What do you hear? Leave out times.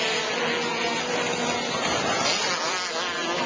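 Formula 250 racing hydroplanes' two-stroke outboard engines running at speed, a continuous buzz whose pitch rises and falls slightly.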